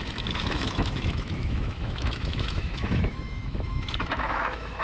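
Wind buffeting an action camera's microphone on a mountain bike descending at speed, over the rumble and rattling chatter of the bike's tyres and frame on a dusty dirt trail.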